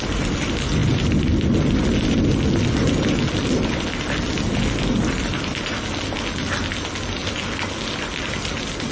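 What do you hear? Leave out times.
Steady rain falling.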